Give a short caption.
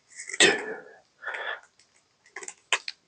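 Handling sounds of a USB charging cable being plugged into a rugged power bank and a tablet: a handful of separate clicks and knocks.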